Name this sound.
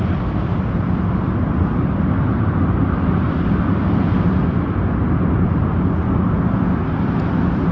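ambience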